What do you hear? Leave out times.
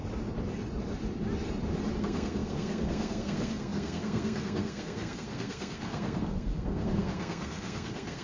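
Steam train running past below and heading away.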